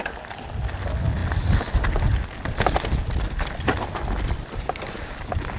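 Mountain bike riding fast down a dry dirt trail: a low rumble of tyres and wind on the microphone that grows about half a second in, with the bike rattling and knocking over bumps.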